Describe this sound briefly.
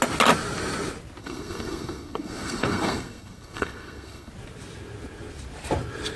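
Hand tools clicking and knocking against metal while a battery cable is worked back onto its terminal lug: a few separate sharp clicks.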